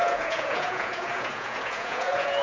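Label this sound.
applause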